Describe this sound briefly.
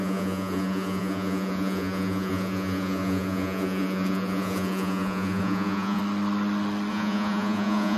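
Worx Nitro 40V cordless 20-inch push lawn mower running steadily while cutting grass: an even electric motor and blade hum with a rushing hiss above it.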